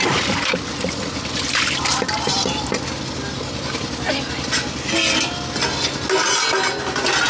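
Metal dishes being washed by hand in a basin of water: splashing and stirring with steel plates and a metal pot clinking and knocking together, then a louder clatter as the plates are stacked near the end.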